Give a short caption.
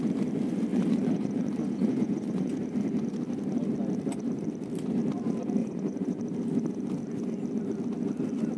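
Airliner cabin noise over the wing during landing.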